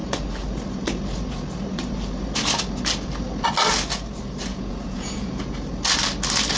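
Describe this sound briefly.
Baking paper and plastic wrap crinkling and rustling under gloved hands as dough is handled into a paper-lined loaf pan.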